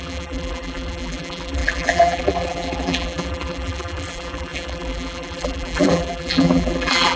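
Beer poured from a glass bottle into a glass beer mug, followed near the end by about five sharp knocks and clinks of glass as the bottle and mug are set down on the table.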